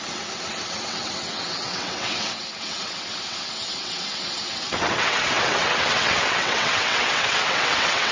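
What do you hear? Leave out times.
Air plasma cutter (MultiPro CUT65 G-SB, set to 65 amps) cutting steel plate: a loud, steady hiss of the plasma arc and compressed air.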